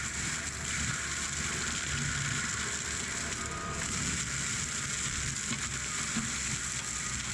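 ASV RT-135 compact track loader's diesel engine running hard with its forestry mulcher drum spinning and grinding brush, a steady, loud, dense mechanical noise.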